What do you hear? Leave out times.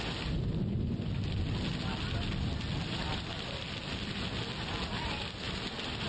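Heavy rain falling steadily as a freight train of container wagons rolls past.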